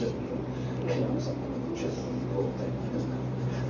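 Colored pencil scratching across notebook paper in short, irregular back-and-forth shading strokes, over a low steady hum.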